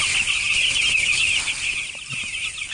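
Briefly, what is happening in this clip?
A large flock of week-old broiler chicks peeping continuously, a dense high-pitched chorus with a few louder single peeps standing out.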